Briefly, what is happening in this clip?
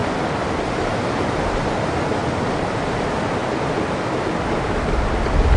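Ocean surf: a steady rushing wash of breaking waves.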